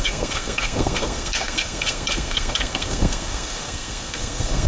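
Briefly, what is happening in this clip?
Aluminium water pump housing being worked by hand into place on a VW Cabriolet engine: scattered clicks, light metal clinks and scrapes.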